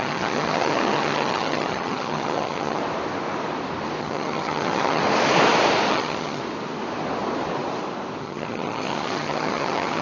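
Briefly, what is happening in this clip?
Ocean surf.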